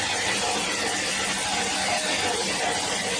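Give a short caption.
Sawmill band saw machinery running steadily, a hiss over a faint regular pulsing hum.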